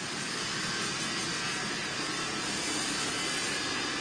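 Lit fuse of a Brothers V3P Volcano ground firework burning down before the device ignites, heard as a steady rushing hiss over a low rumble.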